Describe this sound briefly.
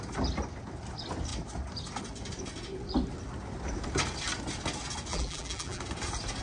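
Young racing pigeons moving about in a loft's wire trap and aviary: scattered light taps, clicks and scuffs, with a few short high chirps.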